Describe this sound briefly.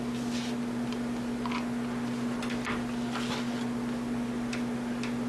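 Sparse light clicks and taps as a hot glue gun and cardstock pieces are handled and pressed together on a table.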